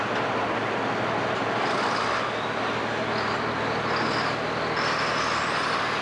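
Pro Stock pulling tractor's diesel engine running loud and steady while hooked to the sled, smoking hard, with a high whine that climbs near the end.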